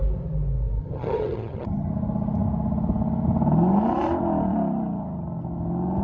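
Lexus LC 500's 5.0-litre V8 being revved, first heard from inside the cabin, then from behind at the exhaust. The engine note rises to a peak about four seconds in and falls away, then holds up again near the end.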